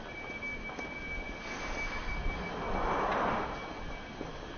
Underground from Goodge Street to Euston Stations
Travelling from Goodge Street (Tottenham Court Road) to Euston Station.